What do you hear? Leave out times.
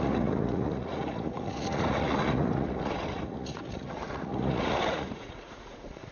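Skis scraping over hard-packed snow moguls, with wind rushing on a helmet-mounted camera's microphone.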